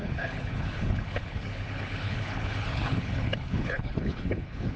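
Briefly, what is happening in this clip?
Diesel engine of a Prentice knuckleboom log loader running steadily under load as the boom swings a grapple of tree-length logs, with a few brief sharp knocks.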